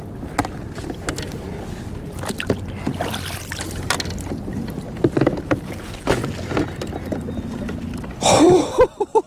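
Hard plastic fish measuring board knocking and clattering against the kayak's deck and fittings in a string of short sharp knocks, over water lapping at the hull. About eight seconds in, a burst of splashing as the weakfish thrashes in the landing net.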